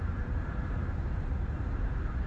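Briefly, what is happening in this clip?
Passenger train running at speed, heard from inside the carriage: a loud, steady rumble with a faint whine over it.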